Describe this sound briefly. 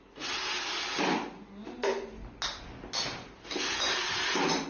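A foot-stomp plastic ball-pitching toy in play: repeated stomps on its air pump pop plastic balls up, with knocks and clatter of plastic balls and a plastic bat on a hard floor. Children's voices come in now and then.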